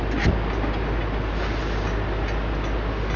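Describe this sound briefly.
Steady wind noise on the microphone, heavy in the low end.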